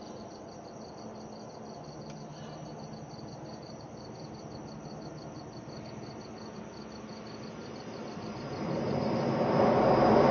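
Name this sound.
insects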